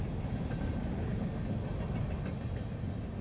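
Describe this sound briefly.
A train rolling past on steel rails, a steady rumble of wheels and cars that swells and eases several times.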